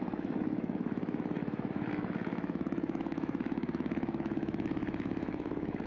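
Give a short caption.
Kamov coaxial-rotor attack helicopter flying low overhead, its rotors making a steady, rapid chop.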